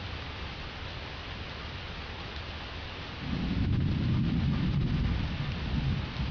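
Steady rain falling, with a deep roll of thunder that begins about halfway through, rumbles loudest for a second or two, and then dies away.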